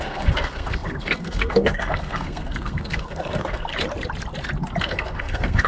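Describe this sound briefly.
Small waves lapping and splashing against a canoe's hull, an irregular trickling and slapping of water with no steady rhythm.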